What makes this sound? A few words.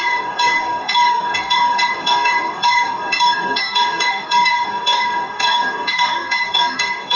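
crossing bell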